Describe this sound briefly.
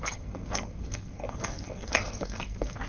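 A person eating chicken leg curry and rice by hand: fingers mixing rice into the wet curry on the plate, and biting and chewing chicken and rice, with many short sharp mouth clicks.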